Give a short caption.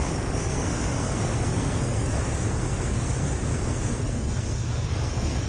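Snowmobile running along at speed, its engine partly buried under loud, steady wind buffeting the on-board microphone.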